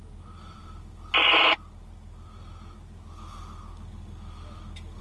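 Diesel locomotive at the head of an empty coal train approaching with a low, steady rumble. About one and a half seconds in, a short, loud horn blast sounds once.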